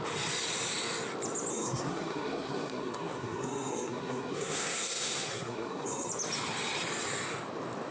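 Outdoor ambience: a steady background hiss that swells several times for about a second, with small birds giving two quick runs of high chirps and one short whistle.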